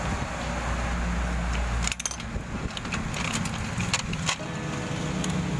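Clicks and knocks of a screwdriver and the microwave's plastic control panel being worked loose from the cabinet, over a steady low rumble that eases about two seconds in.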